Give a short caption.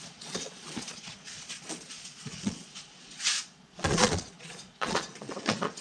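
A padded fabric tackle backpack being handled and lowered into a cardboard box, with the box flaps pushed open.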